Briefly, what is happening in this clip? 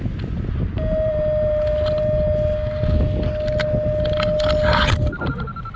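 Wind rushing over the camera microphone in paraglider flight, with a variometer sounding.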